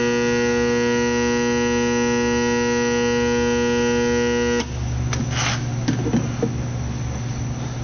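Electric bearing heater buzzing steadily with a mains hum while it heats a bearing, then switching off abruptly about four and a half seconds in. A few short metallic clinks and knocks follow as parts are handled.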